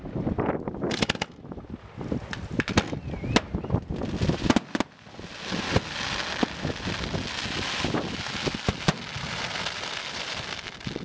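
Fireworks display: a quick series of sharp launch thumps and shell bangs, then, about halfway in, a dense steady crackling as glittering stars burn out in the sky.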